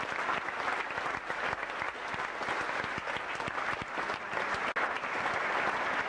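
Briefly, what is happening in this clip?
An audience of schoolboys applauding.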